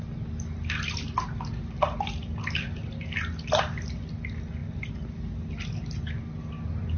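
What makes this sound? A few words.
water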